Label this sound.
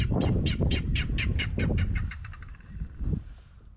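bird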